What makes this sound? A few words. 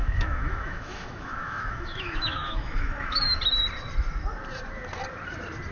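birds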